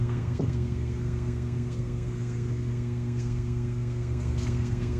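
A machine's steady low hum running throughout, with a light click about half a second in.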